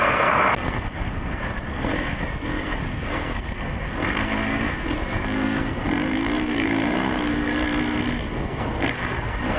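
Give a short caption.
Dirt bike engine being ridden hard, its pitch rising and falling with the throttle through the corners and straights.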